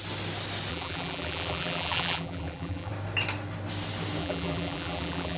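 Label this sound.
spray gun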